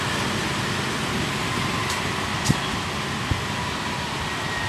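Steady outdoor background noise, an even hum and hiss, with two brief sharp clicks about two and a half and three and a half seconds in.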